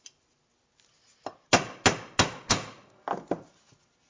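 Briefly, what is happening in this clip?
A mallet tapping a bearing into a heated aluminum motorcycle crankcase, a 2006 Kawasaki KX250F case half, to seat it. The taps come in bursts of several quick strikes, with pauses between the bursts.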